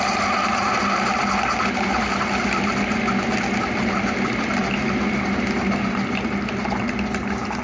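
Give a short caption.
Keurig single-serve coffee brewer running a brew cycle: a steady pump hum that slowly grows louder.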